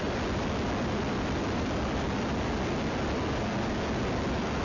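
Steady in-flight drone of turboprop aircraft: an even rushing noise of propellers and airflow with a low rumble beneath, holding level without change.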